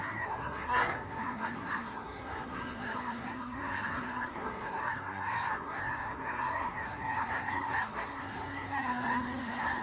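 A dense flock of birds calling continuously, many short overlapping calls at once, over a low steady hum, with one sharper, louder call about a second in.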